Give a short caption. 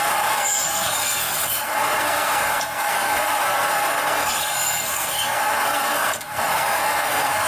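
Radial arm saw running and cutting through a scrap wood board with a steady, loud whine, dipping briefly a few times.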